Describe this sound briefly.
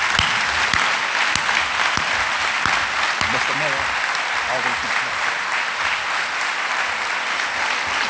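Audience applauding steadily.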